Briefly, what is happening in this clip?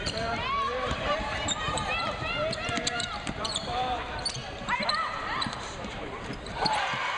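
Live court sound from a basketball game: a ball dribbled on a hardwood floor, with sneakers squeaking and players' voices throughout, in a steady mix.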